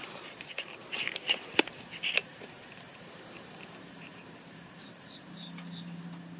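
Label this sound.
insects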